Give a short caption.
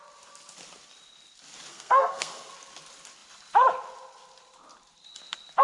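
Squirrel dog barking treed.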